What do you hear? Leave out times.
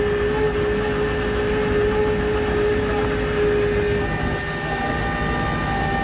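Flatbed tow truck's engine running close by: a low rumble under a steady high whine.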